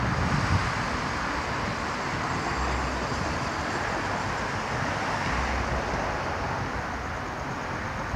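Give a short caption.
Steady noise of distant road traffic, with low rumbles of wind on the microphone now and then.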